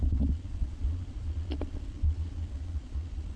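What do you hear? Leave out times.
Wind rumbling on the camera microphone on an open skiff, with scattered light knocks and a few short hissing bursts.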